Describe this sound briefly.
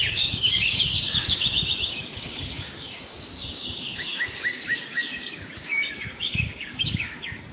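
Several birds chirping and singing together: a dense run of quick high chirps and down-sliding whistled notes.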